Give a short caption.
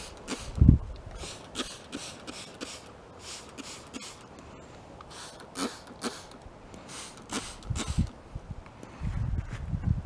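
Trigger spray bottle squirting water, many short sprays in quick runs of two to four with pauses between.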